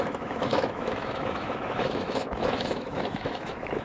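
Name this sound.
scooter engine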